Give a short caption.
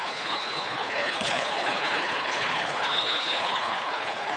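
Din of an indoor volleyball tournament hall, echoing: many voices from players and spectators, with a few sharp volleyball hits during a rally. Short high tones recur throughout.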